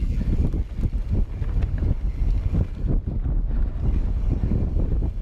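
Wind rushing over an action camera's microphone on a cross-country mountain bike, with a steady low rumble and rapid knocks and rattles as the bike rolls over rough dirt singletrack.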